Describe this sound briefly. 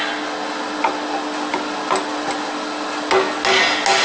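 Club hammer striking the hot, freshly welded steel end of a Zetor tractor gear-selector lever held in a vise.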